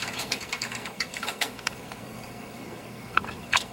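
A quick run of light clicks and taps that thins out after about two seconds, with two sharper clicks near the end.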